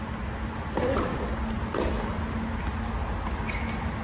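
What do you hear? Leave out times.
Tennis balls struck by rackets and bouncing on court in a rally.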